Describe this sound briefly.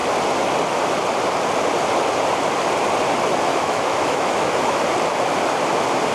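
River water rushing steadily, a constant even roar of flowing current.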